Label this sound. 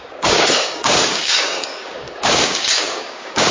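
gunshot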